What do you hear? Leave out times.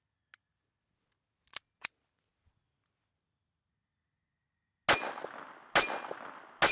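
Beretta Model 21A Bobcat .22 LR pistol: a few light clicks as the magazine is seated and the gun handled.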